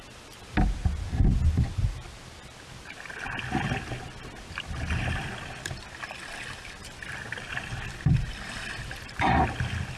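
Hollow thumps and knocks on a Pelican plastic kayak, about five of them, the sharpest and loudest a little past the middle, with quieter handling and water noise between them.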